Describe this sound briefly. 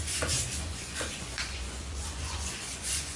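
A pen scratching across sketchbook paper in a run of short drawing strokes, with a couple of light taps.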